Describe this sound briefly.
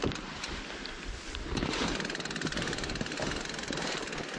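Steady rushing wind noise on the microphone during a bicycle ride on lake ice.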